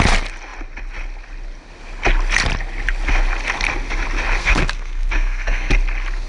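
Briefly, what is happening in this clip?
Big-water whitewater rapids of the Rio Grande at high flow, rushing and crashing. A kayak punches through the waves, and water splashes and washes over a bow-mounted action camera in irregular loud surges.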